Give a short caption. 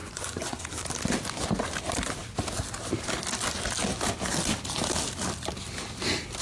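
A sealed trading-card box being torn open by hand: irregular crinkling and ripping of its wrapping and cardboard top, in short crackles scattered throughout.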